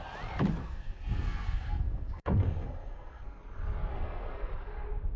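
JMRC S910 brushless 1/16 RC truck running on 3S and launching off a jump, its electric motor whining, with a heavy low rumble of wind on the microphone. The sound breaks off suddenly a little under halfway through and picks up again.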